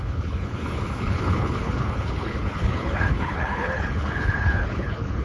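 Wind buffeting the microphone over the wash of surf, with a rooster crowing faintly in the middle.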